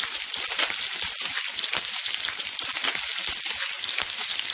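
Steady crackling and sizzling with many scattered sharp pops.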